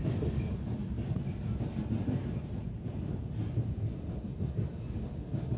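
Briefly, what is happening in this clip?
Suburban electric train running, heard from inside the carriage: a steady low rumble of wheels on the rails with occasional clacks over the rail joints.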